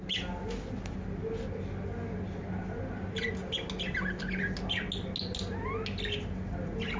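Budgerigar chirping and warbling: one chirp just after the start, then a quick run of short chirps and rising and falling calls through the middle, and a few more near the end, over a steady low hum.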